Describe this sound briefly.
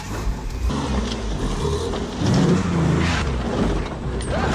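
Off-road rig's engine running steadily, with a few short knocks and clatters along the way.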